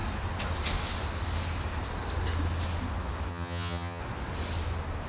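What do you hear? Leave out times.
Street ambience: a steady low hum.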